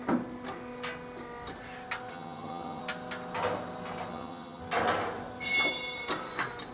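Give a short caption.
Garage door guide rail roll forming machine running with a steady hum, its pitch holding level.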